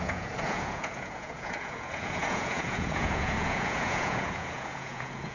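Old concrete water tower collapsing: a loud rushing rumble of crumbling concrete and falling debris that starts suddenly, holds for about four seconds and dies down near the end.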